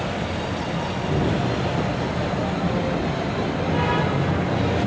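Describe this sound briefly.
Open-sided parking tram running along the road, its engine and tyres giving a steady rumble.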